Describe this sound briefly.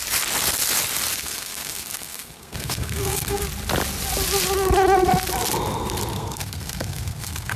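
Close rustling and crunching of dry leaf litter and grass, swelling and fading several times as a hand works among porcini mushrooms to pick them.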